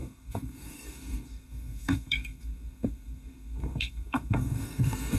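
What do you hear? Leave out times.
Folding knives and loose pocket clips being handled on a mat: about five sharp clicks and taps of small metal parts.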